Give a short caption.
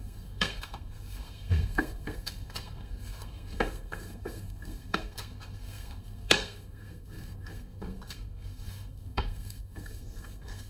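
Wooden rolling pin rolling out dough on a wooden board: soft rubbing strokes with scattered light knocks and clicks as the pin is set down and shifted, over a low steady hum.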